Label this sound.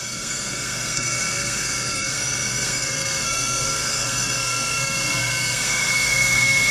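ultrasonic probe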